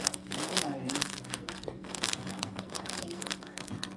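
Plastic instant-noodle seasoning sachet crinkling as it is handled and squeezed, with rapid, irregular crackles.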